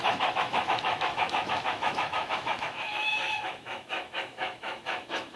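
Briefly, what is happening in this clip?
Hornby GWR King class model locomotive's DCC sound decoder playing steam sounds through its speakers.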